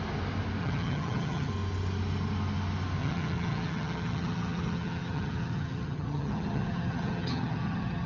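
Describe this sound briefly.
Hitachi ZX200LC-5G hydraulic excavator's diesel engine running steadily while the boom, arm and bucket are worked.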